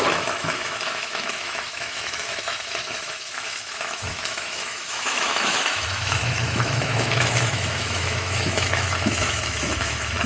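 Turkey bacon sizzling as it fries in a hot nonstick pan with melted olive-oil butter spread. About halfway through, a steady low hum comes in under the sizzle.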